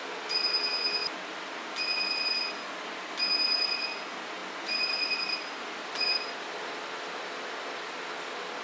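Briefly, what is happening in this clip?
Hair-removal machine beeping as its handpiece fires.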